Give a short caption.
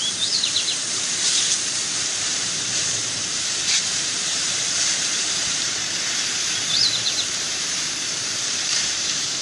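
Muddy floodwater rushing along a roadside channel.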